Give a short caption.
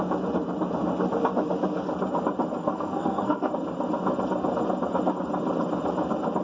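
Maytag MCT front-loading washing machine running a wash, with a loud, steady mechanical noise from the drum: the sign of a failed drum bearing.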